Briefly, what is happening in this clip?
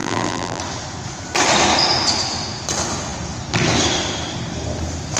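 Badminton rally.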